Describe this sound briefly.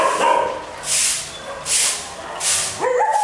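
A dog whines and howls in several long cries.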